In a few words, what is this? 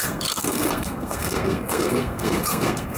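chewing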